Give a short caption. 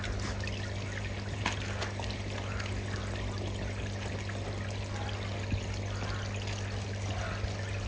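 Water spraying and trickling from a pipe into a garden pond, a faint steady splashing, over a steady low hum.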